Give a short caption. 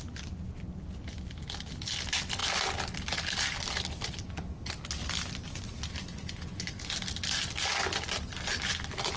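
Baseball card pack wrappers being torn open and crinkled.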